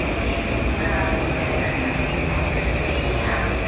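Metro-North electric multiple-unit commuter train running past close by: a steady loud rumble of wheels on the rails with faint gliding tones above it.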